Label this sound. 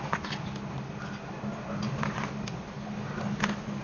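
screwdriver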